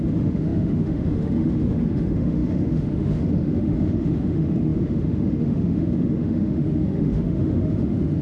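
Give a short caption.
Boeing 737-800 on its takeoff roll, heard from inside the passenger cabin: the CFM56-7B engines at takeoff thrust together with runway noise make a loud, steady, low noise.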